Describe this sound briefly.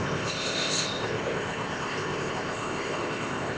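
Stick (arc) welding on the valve seat of an air-cooled motorcycle cylinder head.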